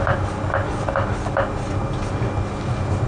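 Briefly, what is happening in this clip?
A chef's knife cutting down through layered phyllo baklava in a glass baking dish, the blade clicking against the glass bottom with each cut.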